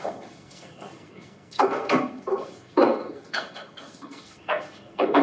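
A handful of soft wooden knocks and bumps, about six of them, irregularly spaced over a few seconds.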